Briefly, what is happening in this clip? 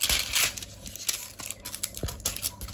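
Paper and card packaging rustling and tearing as a posted SIM card pack is opened by hand.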